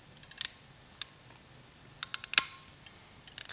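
Hand crimping tool clicking as a red insulated female bullet terminal is crimped onto a thin wire: a few faint, sharp clicks, the loudest a little under two and a half seconds in.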